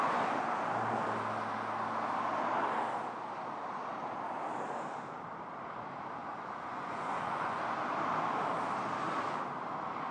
Thorley Lane over Ringway Road
Lots of cars passing under
Ringway, Greater Manchester, UK, 30 September 2010, 18:07